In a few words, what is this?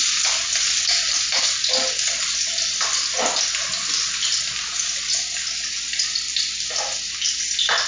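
frying garlic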